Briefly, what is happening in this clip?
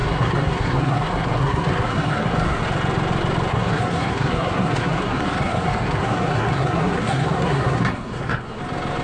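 John Deere 5055E tractor's three-cylinder diesel engine running steadily at a constant speed while the tractor moves over a wooden trailer deck.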